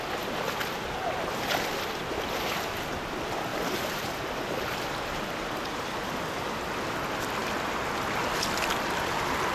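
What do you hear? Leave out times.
Steady rushing of running water, with a few faint clicks scattered through it.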